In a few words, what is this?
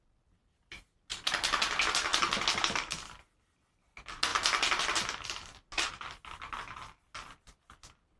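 spray can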